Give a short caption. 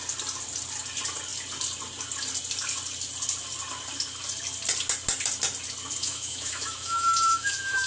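Tap running into a bathroom sink during a shave.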